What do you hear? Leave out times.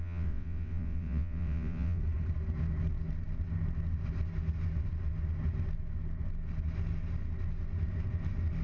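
Car engine running at a steady pitch while the car drives along, with a steady haze of road noise.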